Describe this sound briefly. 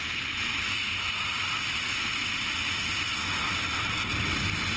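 Freefall wind rushing hard over a skydiver's helmet camera.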